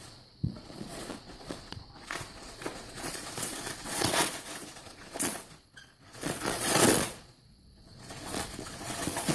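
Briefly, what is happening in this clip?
Packaging crinkling and rustling in irregular bursts as items are handled and lifted out of a box, with a few brief pauses.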